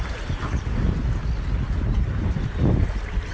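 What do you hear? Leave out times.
Wind buffeting a phone's microphone, a gusty low rumble that rises and falls unevenly.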